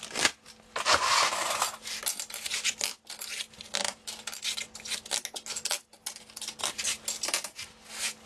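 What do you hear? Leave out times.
Plastic T-Lock tile-leveling wedges and base clips clicking and clattering as they are handled and pushed into place between floor tiles: a dense, uneven run of rapid clicks.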